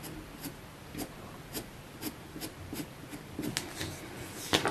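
Pencil scratching on paper in faint, short strokes about twice a second, the short strokes used to draw eyebrow hairs. A louder rustle near the end.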